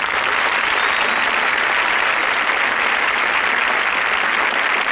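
Stadium crowd applauding, a steady round of clapping that follows the close of a drum and bugle corps number.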